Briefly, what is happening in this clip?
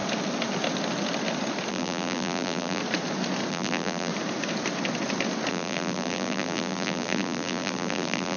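Portable conveyor belt running loaded with 3/4-inch rock: a steady mechanical noise with a constant scatter of small clicks from the stones.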